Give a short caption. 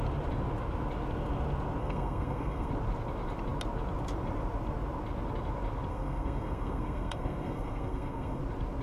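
Steady road noise of a car driving on a highway, heard from inside the car: an even, low rumble of tyres and engine.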